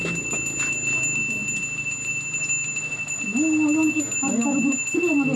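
Balinese priest's hand bell (genta) ringing continuously, a steady high bell tone without a break, with voices joining about halfway through.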